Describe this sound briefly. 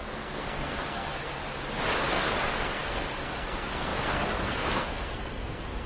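Sea surf: waves breaking and washing in.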